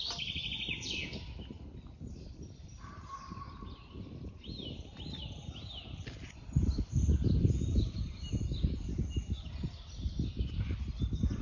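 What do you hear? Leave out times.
Songbirds singing in short repeated phrases.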